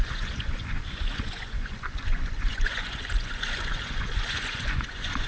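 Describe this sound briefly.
Water sloshing and gurgling close against a kayak, with scattered small knocks and clicks of gear being handled.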